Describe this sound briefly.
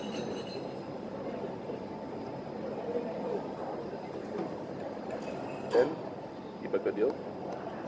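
Steady murmur of background chatter in a busy food centre, with scattered clinks of a metal fork and spoon against a bowl or plate, a few of them ringing briefly.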